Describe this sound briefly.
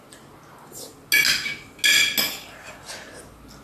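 Metal spoon and fork clicking and scraping on ceramic plates during a meal, in scattered sharp clinks.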